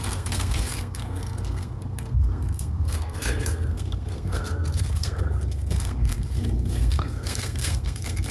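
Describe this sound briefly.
Small plastic zip-top bags of diamond-painting drills crinkling and rustling in a series of short crackles as they are handled and their seals checked.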